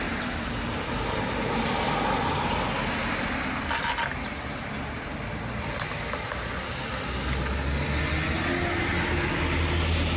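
Street traffic: cars running by with a low engine rumble that grows louder about two-thirds of the way through.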